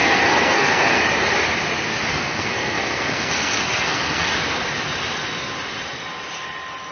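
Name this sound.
freight train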